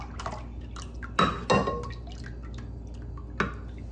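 Metal ladle working a thick chocolate-milk mixture in a glass bowl, the liquid pouring and dripping back off the ladle. Two sharp clinks of the ladle against the glass about one and a half seconds in, and a lighter one near the end.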